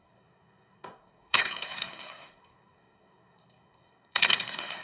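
Dice dropped into a wooden dice tower, clattering down through it and out, twice. Each roll is a sharp rattle lasting about a second that trails off into a few scattered clicks.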